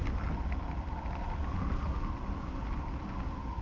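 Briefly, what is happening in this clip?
Wind rushing over the microphone of a camera mounted on a hang glider in flight, with a faint tone that slowly rises and falls and a few short rattles and clicks.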